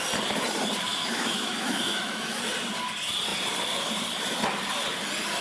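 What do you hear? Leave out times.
Radio-controlled monster trucks running on a concrete floor: a steady high whine of motors and gears mixed with the grinding of tires on the concrete.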